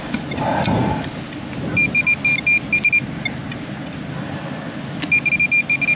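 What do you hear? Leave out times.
Metal-detecting pinpointer beeping in the dig hole.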